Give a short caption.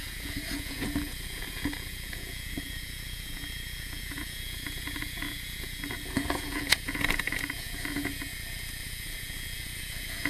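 Blade mCX Tandem Rescue micro RC helicopter flying: its small electric motors and two rotors give a steady high-pitched whine.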